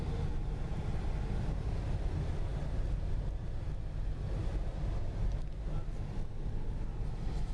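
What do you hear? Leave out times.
Steady low rumble of a car's engine and tyres on the road, heard from inside the cabin while driving.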